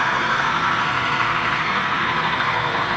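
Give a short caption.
HO scale model freight train running past on its track: a steady mechanical running noise as the diesel locomotive and its covered hopper cars roll by.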